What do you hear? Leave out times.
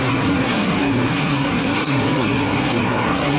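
A heavy machine's engine drones steadily at a constant pitch, with a couple of faint ticks.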